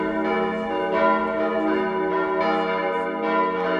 berlin, nansen/pflügerstr. - sunday evening churchbells
sunday evening churchbells from nearby reuterplatz
Berlin, Germany